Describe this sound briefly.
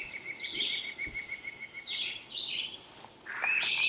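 Several wild songbirds singing over one another in spring woods, with repeated trills at one pitch and a thin, high, wavering call heard a few times.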